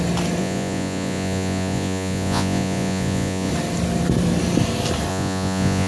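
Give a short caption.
Steady mechanical hum of running machinery.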